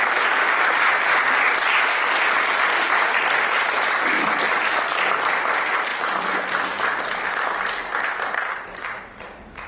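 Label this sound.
applause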